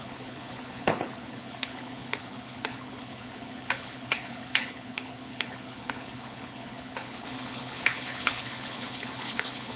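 Pork in coconut milk bubbling and sizzling in a pan as a wooden spatula stirs it, with scattered clicks and taps of the spatula and popping bubbles over a steady low hum. The sizzle grows louder about seven seconds in.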